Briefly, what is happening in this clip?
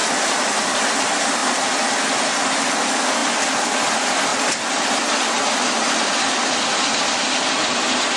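Puffed corn snack processing machinery running: a loud, steady, even hiss-like machine noise from the extruder line, with a faint steady whine running through it.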